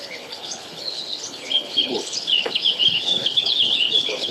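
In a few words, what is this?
bird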